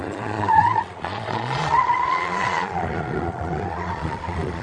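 Drift cars sliding sideways in tandem, tyres squealing in a wavering howl, shortly about a second in and longest in the middle, over the sound of their engines running hard.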